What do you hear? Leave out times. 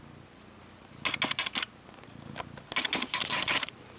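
A mother cat purring while she nurses her newborn kittens.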